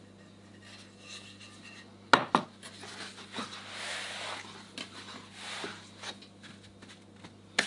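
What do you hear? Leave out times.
Pierogi dough being worked into a thin sheet on a floured wooden board: rubbing and scattered knocks against the wood, two of them sharper.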